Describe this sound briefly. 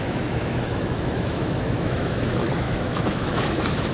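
Steady rushing noise of wind and water.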